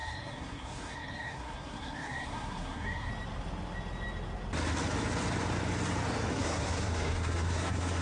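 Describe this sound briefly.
Caterpillar 980F wheel loader's diesel engine running.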